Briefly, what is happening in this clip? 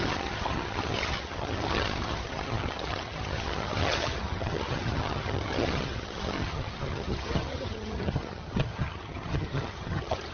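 Shallow muddy floodwater splashing and sloshing as people wade through it and plunge bamboo polo basket traps down into it, with wind buffeting the microphone.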